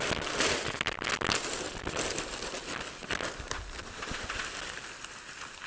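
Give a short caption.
Mesquite lump charcoal being poured out of a large paper bag onto a paper sheet: a dense clatter of chunks tumbling and knocking together, with the bag crinkling.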